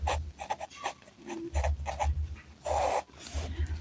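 Blue ballpoint pen writing on paper: a string of short, faint scratches as the letters of a word are drawn.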